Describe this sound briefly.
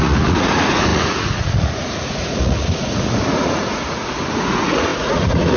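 Shallow surf washing up the sand and over bare feet at the water's edge, with wind buffeting the microphone.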